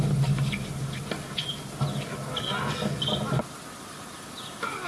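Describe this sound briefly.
Tennis rackets striking the ball.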